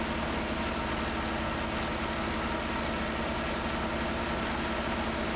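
Truck-mounted drilling rig's engine running steadily at the borehole, a loud constant drone with a fast even pulse.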